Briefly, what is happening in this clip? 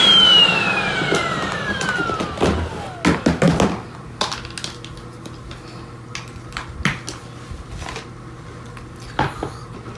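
Upright vacuum cleaner motor spinning down after being switched off.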